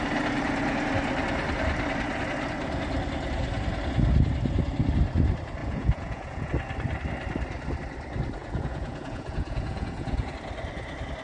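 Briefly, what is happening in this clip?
Scania R520's V8 diesel idling steadily.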